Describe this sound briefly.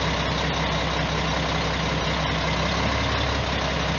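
Mack E7 12.0-litre inline-six turbo diesel in a 2001 Mack RD688S dump truck, idling steadily.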